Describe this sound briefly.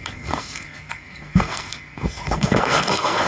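A small white cardboard product box being opened by hand: scraping, tearing and rustling of cardboard and packing in irregular bursts, with a few sharp clicks.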